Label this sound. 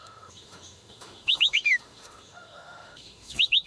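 bulbul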